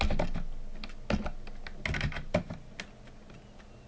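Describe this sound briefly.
Computer keyboard being typed on, keystrokes clicking in short bursts with pauses between them as commands are entered.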